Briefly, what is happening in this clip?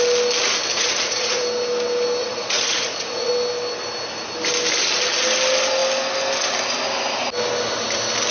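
Bagless upright vacuum cleaner running over carpet: a steady motor hum with a whine, broken again and again by bursts of crackling as it sucks up a pile of dumped lint, dirt and confetti stars.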